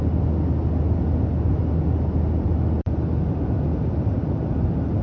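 Airliner noise: a steady, loud rush with a low drone underneath, broken by a split-second cut about three seconds in.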